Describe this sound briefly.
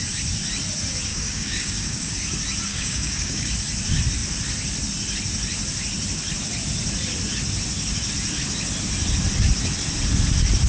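Steady high buzzing of insects under a low rumble of wind on the microphone.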